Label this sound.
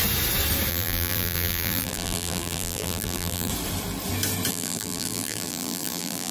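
sizzling meat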